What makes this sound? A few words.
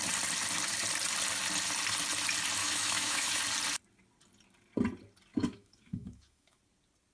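running water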